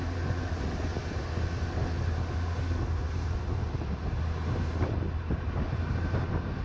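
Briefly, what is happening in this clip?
Suzuki GSX-S750's inline-four engine running during riding, mixed with wind noise on a helmet chin-mounted camera's microphone.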